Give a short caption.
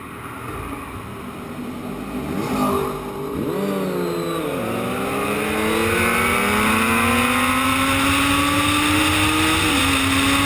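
Suzuki GSX-R sport bike's inline-four engine under way at highway speed, with wind rush on the helmet microphone.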